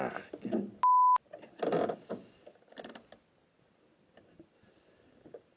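A loud, steady censor bleep, a flat 1 kHz tone about a third of a second long, about a second in, covering a swear word. Just before it comes a drawn-out voice exclamation falling in pitch, and another short exclamation follows about a second after.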